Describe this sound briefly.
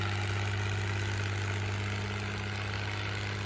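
Farm tractor engine pulling a weighted sled at a tractor pull.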